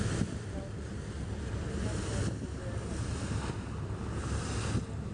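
Wind buffeting the microphone in gusts over a steady low rumble.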